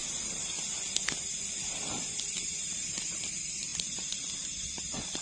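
Rustling and a few sharp clicks as camping gear is handled and sorted in a tent doorway, over a steady high-pitched hiss.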